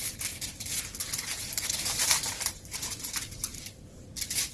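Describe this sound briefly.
Paper packaging of a sterile glove pack crinkling and rustling as it is opened and its inner wrap unfolded. It comes in bursts.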